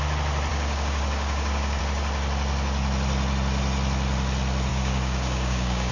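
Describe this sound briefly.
Stationary engine driving a sawmill bandsaw, running steadily.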